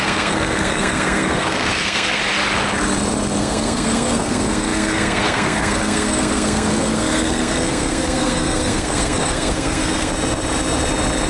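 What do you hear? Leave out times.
TBS Discovery quadcopter's electric motors and propellers whining steadily, heard from the drone's onboard camera.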